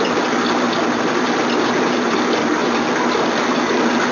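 Steady rush of water circulating in a saltwater reef aquarium.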